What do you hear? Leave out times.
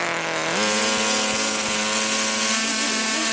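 Small petrol engine of lawn-cutting gear running at high revs.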